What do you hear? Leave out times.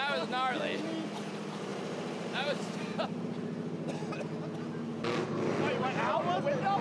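A vehicle engine running steadily, its note shifting a few times, with people shouting and cheering over it.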